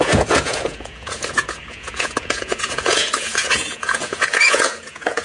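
Hands handling cardboard packaging and opening a small cardboard box: irregular rustling, scraping and light tapping of card.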